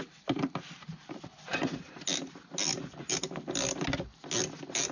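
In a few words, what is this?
ratchet wrench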